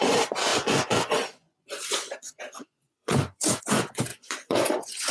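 Rustling and scraping of packaging inside an open cardboard box as items are handled and lifted out, in a run of short noisy bursts with brief pauses around one and a half and two and a half seconds in.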